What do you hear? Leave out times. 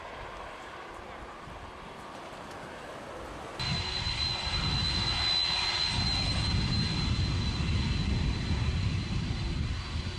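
Twin-turboprop ATR airliner landing and rolling out.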